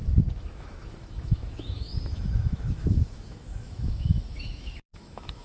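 Outdoor garden ambience: a few short, high bird calls, one a rising whistle about one and a half seconds in, over irregular low thumps and rustle from a handheld camera being walked along. The sound cuts out for an instant near the end.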